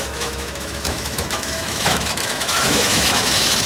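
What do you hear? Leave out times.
Liebherr 984 crawler excavator travelling on its steel tracks: track chains clanking and grinding over dirt, with a few sharper knocks. The diesel engine runs underneath as a steady low hum.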